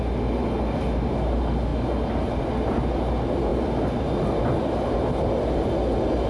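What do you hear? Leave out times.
Inside a SEPTA Route 101 trolley, a Kawasaki light rail car, running along the track: a steady low hum under a rumble of wheels on rail.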